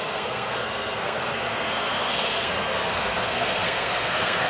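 Boeing 737-400's CFM56 turbofan engines running as the airliner rolls along the runway: a steady jet noise that slowly grows louder.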